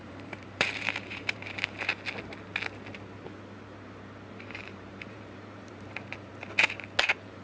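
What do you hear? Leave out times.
Irregular crackles and sharp pops from an electric clothes iron's heating element arcing as it burns out on 240 V with its thermostat bypassed, over a steady low hum.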